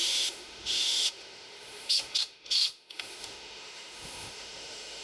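Power drill driving screws into wooden 1x4 boards: two whining runs of about half a second each, then three short, louder bursts a little over one and a half seconds in.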